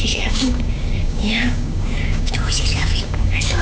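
A woman whispering softly to a dog, in short breathy phrases over a steady low hum.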